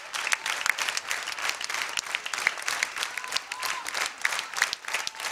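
Audience applauding: a dense, steady patter of many hands clapping, with a voice or two calling out.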